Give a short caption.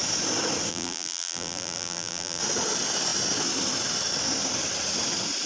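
CNC vertical machining center milling a pocket in a metal block with an end mill: a steady high hiss from the spindle and cut.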